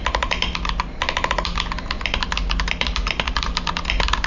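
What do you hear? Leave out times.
Fast, continuous typing on a custom 60% mechanical keyboard: Everglide Dark Jade linear switches, lubed with Krytox 205g0 and filmed, on a brass plate in a Tofu 60 case, under PBT OEM-profile blank keycaps.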